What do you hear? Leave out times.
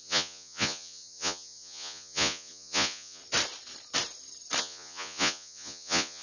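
Machete hacking through weeds and grass stems.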